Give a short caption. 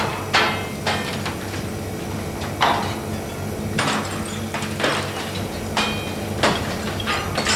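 Junk being smashed and thrown about.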